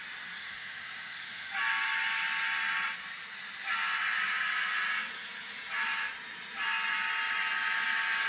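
An N scale Union Pacific GTEL gas turbine locomotive model's sound decoder blowing its horn through the model's small speaker in the grade-crossing pattern: two long blasts, a short one and a final long one, over a steady hiss.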